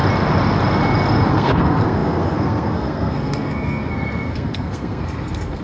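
Road traffic noise on a city street: a white minibus's engine and tyres going past, the noise slowly fading as it moves off. A sharp click comes about one and a half seconds in, and a few faint ticks come later.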